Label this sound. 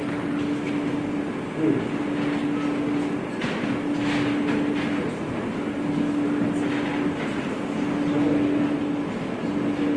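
hum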